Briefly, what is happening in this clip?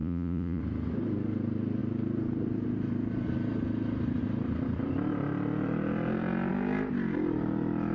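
CFMoto 400NK's parallel-twin engine running through a new aftermarket exhaust pipe fitted without a resonator, very loud while riding.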